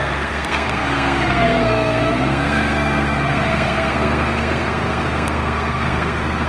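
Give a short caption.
New Holland T6050 tractor's diesel engine running steadily under load while pulling a 4-furrow Kverneland reversible plough through the soil.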